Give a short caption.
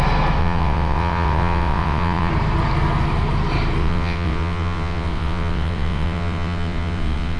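A motor engine running steadily as a low drone that slowly gets quieter.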